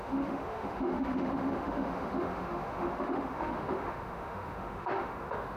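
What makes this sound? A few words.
power drill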